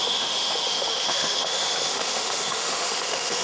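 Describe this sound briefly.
Gauge 1 (45 mm) live steam locomotive running, with a steady hiss of steam over a rapid mechanical ticking.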